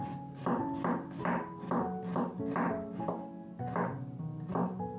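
Kitchen knife thinly slicing a garlic clove on a wooden cutting board: a sharp chop of the blade against the board about twice a second, coming a little more slowly near the end.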